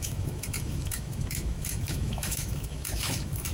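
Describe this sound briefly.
Thin carving-knife tip cutting into a crisp raw green-skinned, red-fleshed radish.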